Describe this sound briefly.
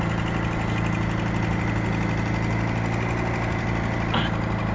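Fishing boat's engine running steadily under way, a low, even drone.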